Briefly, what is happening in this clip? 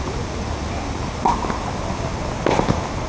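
Tennis rally on a hard court.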